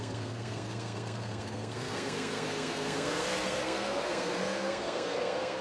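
Pro Stock drag cars' naturally aspirated V8 engines launching and accelerating hard down the track. About two seconds in, a steady drone gives way to louder running with rising pitch, which drops briefly at gear changes.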